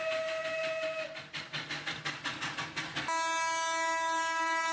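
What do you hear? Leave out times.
SMB solar wild animal and bird repeller's loudspeaker playing a recorded train: rhythmic wheel clatter under a long, steady horn blast.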